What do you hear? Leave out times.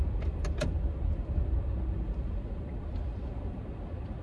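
Steady low rumble of a running car heard from inside the cabin.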